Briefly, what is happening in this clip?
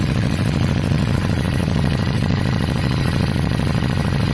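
Harley-Davidson Street 750's V-twin, breathing through a Screamin' Eagle aftermarket exhaust, running loudly just after starting.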